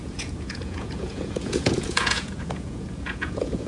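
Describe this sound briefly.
Baby bobcat suckling from a milk bottle: faint wet sucking and smacking clicks.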